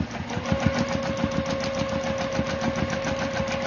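Juki TL-2010Q sewing machine starting up and stitching at a steady speed: fast, even needle strokes over a steady motor whine. This is free-motion quilting, with the feed dogs dropped and the quilt guided by hand.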